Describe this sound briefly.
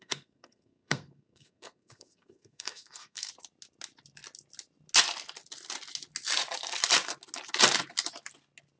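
A pack of Upper Deck hockey cards being torn open by hand.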